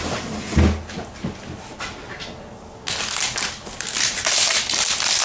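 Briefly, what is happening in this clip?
Plastic shrink wrap and card-pack wrappers crinkling and tearing as a hobby box of baseball cards is unwrapped and its packs handled, in irregular crackles.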